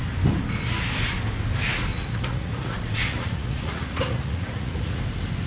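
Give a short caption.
Knife cutting peeled fruit on a plastic cutting board.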